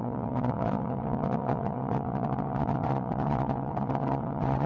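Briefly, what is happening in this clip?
Suzuki Gixxer SF250's 249 cc single-cylinder engine running steadily at speed.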